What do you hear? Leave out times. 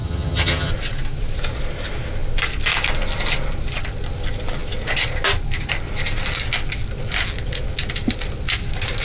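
Packaging crinkling and rustling.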